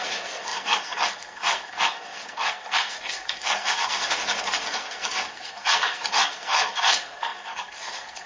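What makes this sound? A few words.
sandpaper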